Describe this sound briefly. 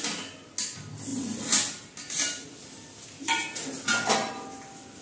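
A ceramic western toilet pan being shifted and lifted on a tiled floor.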